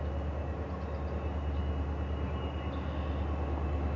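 Distant EMD GP30 diesel locomotive approaching: a low, steady engine drone that grows slowly louder.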